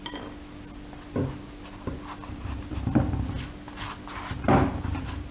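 A spatula scraping and knocking against a pan as the layered flatbread is lifted, with a sharp clack about four and a half seconds in, over a faint steady hum.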